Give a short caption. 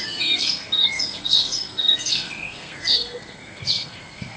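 Small garden birds singing and chirping.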